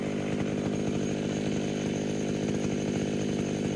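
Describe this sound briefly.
Pioneer P60 two-stroke chainsaw at full throttle cutting lengthwise through a log in a chainsaw mill.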